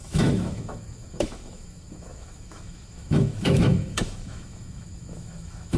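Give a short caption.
Heavy oil palm fruit bunches thrown down with dull thuds, four in all, two of them close together, with a couple of sharp clicks between.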